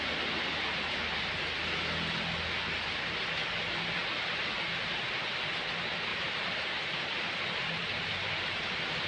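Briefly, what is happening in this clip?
Heavy rain pouring steadily onto wet ground and standing water, a dense, even hiss.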